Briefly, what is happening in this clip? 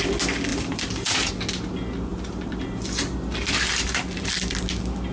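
Clear plastic application tape rustling and crinkling as it is handled and crumpled, in short bursts.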